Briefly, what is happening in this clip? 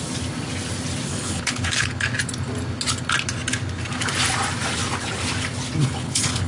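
Restaurant kitchen sounds: a steady low hum of equipment under scattered clatter of dishes, pans and utensils, with water running at a sink.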